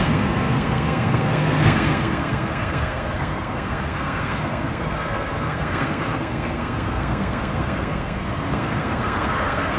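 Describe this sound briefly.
Sanitation trucks fitted with snow plows, running along a snow-covered city avenue.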